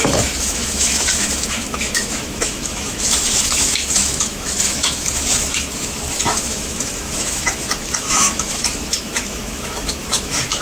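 Close-miked eating sounds of seafood being chewed and handled: irregular small clicks, taps and smacks, several a second.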